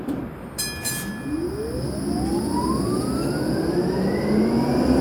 Soundscapes > Urban
voice 6 17-11-2025 tram
Rattikka, Tram